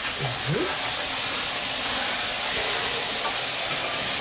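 Steady sizzling hiss of burger patties frying on a steel fire plate.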